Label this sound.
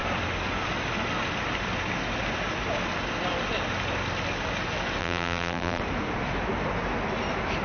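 ambient noise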